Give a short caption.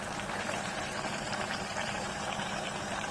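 A block of tofu deep-frying in hot oil in a pot, the oil sizzling and bubbling steadily with fine crackles.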